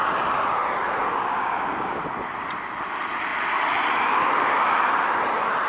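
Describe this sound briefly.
Heavy diesel trucks passing one after another on a highway, engine and tyre noise swelling as each approaches and fading as it goes by.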